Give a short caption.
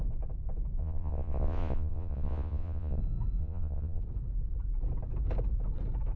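A Jeep driving over a rough gravel road: a steady low rumble with frequent rattles, knocks and creaks from the vehicle as it goes over the bumps.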